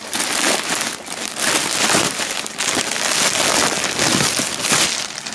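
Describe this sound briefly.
Clear plastic bag crinkling and rustling as a hoodie is pulled out of it, in irregular bursts with a few sharper crackles.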